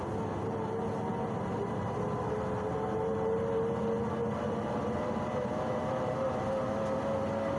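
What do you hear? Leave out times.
Cabin sound of a PAZ-32054 bus under way, its ZMZ-5234 V8 petrol engine and drivetrain running: a low rumble with a whine that rises slowly in pitch as the bus gathers speed.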